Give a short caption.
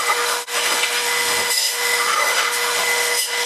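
A run of woodworking power tools working walnut boards.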